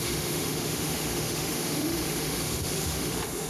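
Steady low hum and hiss of kitchen room tone, with one faint knock about two and a half seconds in. The high hiss drops away abruptly near the end.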